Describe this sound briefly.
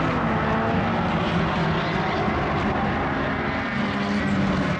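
Nissan Skyline GT-R R32 Group A race car's twin-turbo straight-six running at high revs on track, its note shifting with gear changes.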